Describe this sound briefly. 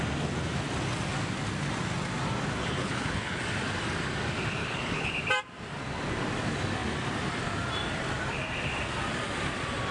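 Busy city street traffic of motorbikes, cars and vans, with motorcade escort sirens.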